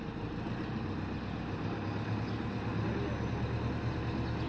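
Tractor-mounted stone crusher at work: the tractor engine runs under steady load while the crusher's toothed rotor spins through stony soil, a dense, even mechanical noise with a low hum that grows slightly louder about one and a half seconds in.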